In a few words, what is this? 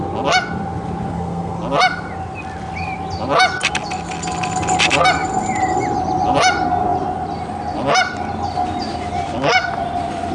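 goose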